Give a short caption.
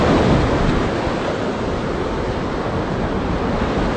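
Ocean surf breaking and washing up a sand beach.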